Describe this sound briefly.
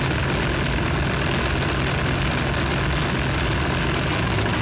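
A steady, dense mechanical drone with a strong low hum, even in loudness.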